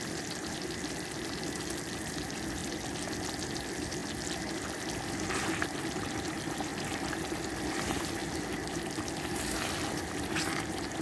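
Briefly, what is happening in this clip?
Thick tomato-and-cream curry sauce simmering in a pan, a soft steady bubbling and sizzling with small pops.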